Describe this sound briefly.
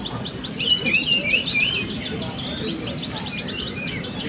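Many caged blue-crowned hanging parrots (serindit) calling at once: a dense chorus of rapid, overlapping high-pitched chirps and short whistles.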